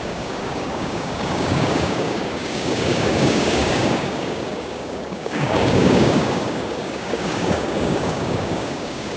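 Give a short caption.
Ocean surf breaking on a sandy beach.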